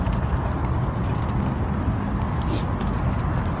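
Footsteps on pavement, faint and irregular, over a steady low outdoor rumble.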